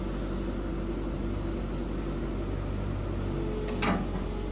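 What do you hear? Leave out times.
Kobelco ED150 excavator's 95-horsepower diesel engine running steadily while the hydraulics angle its six-way dozer blade.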